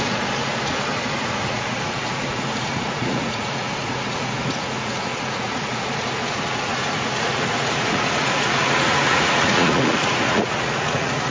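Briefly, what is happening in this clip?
Ramjet 350 small-block V8 idling steadily.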